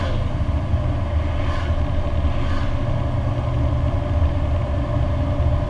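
Lancia Delta HF Turbo cruising at a steady speed, its engine and road noise heard from inside the cabin as an even low rumble with a steady hum.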